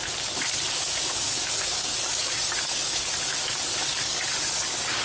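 Hot oil sizzling and crackling steadily around turkey wing pieces deep-frying in a pan, with many fine pops; the sizzle grows louder near the end.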